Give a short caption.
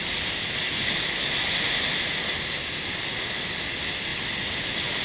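Steady rushing wind and travel noise on a moving action camera's microphone, an even hiss over a low rumble.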